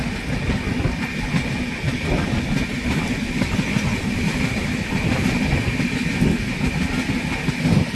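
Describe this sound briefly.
Passenger train coaches running along the track, heard from inside: a steady rumble and clatter of wheels on the rails. A faint steady high whine rides over it through the later part.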